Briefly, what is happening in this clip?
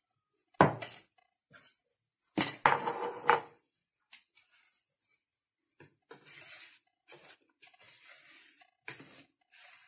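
A metal spoon working in a plastic mixing bowl.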